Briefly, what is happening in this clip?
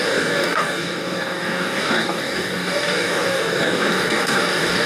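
Diesel engines of hydraulic excavators at work, among them a Komatsu PC200, giving a steady drone.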